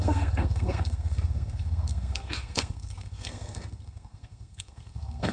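People eating by hand: chewing and mouth sounds with scattered short clicks, over a low rumble that fades about two seconds in.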